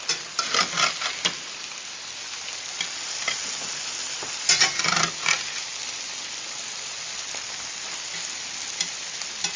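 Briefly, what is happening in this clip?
Fish fillets with onions and olives sizzling steadily in a stainless steel frying pan, with a slotted metal spatula scraping and stirring against the pan in short spells several times.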